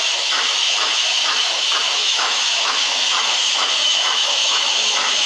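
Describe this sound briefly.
Gauge 1 model BR 94 steam tank locomotives chuffing in a quick, even rhythm.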